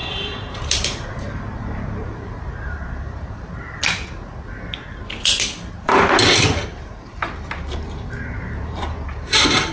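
Scattered sharp clicks and short clatters of hand tools and a printed circuit board being handled on a workbench while components are desoldered from the board, with a longer clatter a little past the middle and another near the end.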